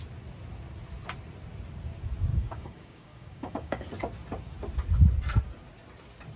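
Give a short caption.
Cordless drill driving screws into wood: a quick cluster of short trigger bursts, another single burst.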